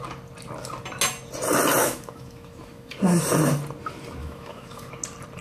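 Ramyeon noodles being slurped from a bowl of soup with chopsticks: two loud slurps about one and a half seconds in and again about three seconds in, with a few light clicks of chopsticks against the bowls.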